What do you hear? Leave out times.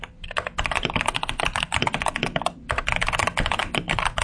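Typing on a Thunderobot K104 full-size mechanical keyboard modded with lower case foam, a tape mod and tuned stabilizers, its switches unlubed: a fast, steady run of keystrokes, broken by a few short pauses. It sounds really nice.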